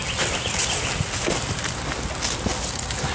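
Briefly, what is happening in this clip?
Footsteps on grass as a person walks away.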